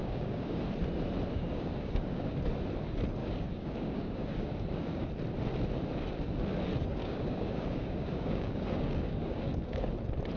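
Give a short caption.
Wind rushing over the microphone of a rider's camera as the horse gallops cross-country.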